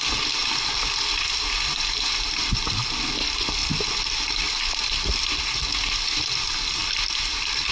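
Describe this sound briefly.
Underwater sound at a diver's camera: a steady hiss with scattered clicks and crackles.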